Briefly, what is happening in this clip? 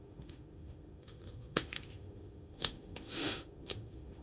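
Scissors snipping through the stems and roots of Echeveria pallida succulents.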